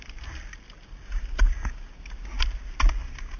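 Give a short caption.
Ice axe picks and crampon points striking frozen waterfall ice during a climb: a string of sharp, irregular impacts, several coming in quick clusters of two or three blows.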